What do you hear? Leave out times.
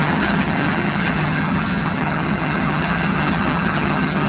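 Diesel locomotive running steadily at low power as it slowly draws a passenger carriage set during shunting, a steady hum with a slight pulse.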